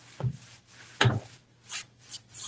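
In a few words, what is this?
rag rubbing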